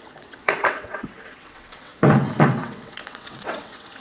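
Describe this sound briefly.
Batter-coated vegetable sticks going into hot frying oil a few at a time, with a handful of sharp taps and clinks.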